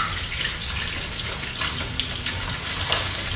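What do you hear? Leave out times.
Fish frying in hot oil in a pan, a steady sizzle, with a few sharp clicks of metal tongs against the pan as the pieces are turned.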